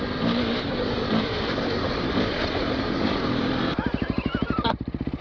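Single-cylinder dirt bike engine running steadily under throttle. About four seconds in it gives way to a dirt bike idling with slow, even firing pulses.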